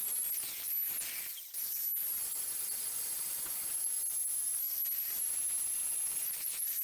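Milwaukee cordless angle grinder with an abrasive disc grinding the paint off a steel saw blade: a loud, steady rasp of disc on metal under a high motor whine, which dips briefly in pitch a few times as the disc bears down. The sound drops out for a moment about a second in, then resumes.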